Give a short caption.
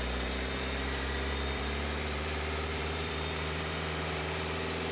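BMW N47 four-cylinder diesel engine running warm.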